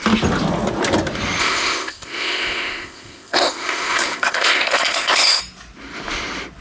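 A steel tool chest drawer sliding open, then ratchets, extensions and sockets clinking together in the drawer's tray as a hand rummages through them, in a run of sharp metal clinks about halfway through.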